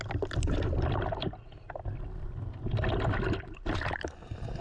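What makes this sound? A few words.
water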